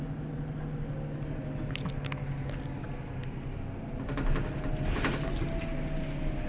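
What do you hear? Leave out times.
Mercedes-Benz Citaro city bus's diesel engine idling steadily at a stop.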